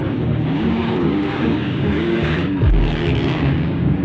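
Motocross motorcycle engines revving hard, their pitch rising and falling again and again as the riders throttle over a jump. A brief low thump comes about three seconds in.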